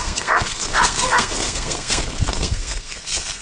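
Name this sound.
dog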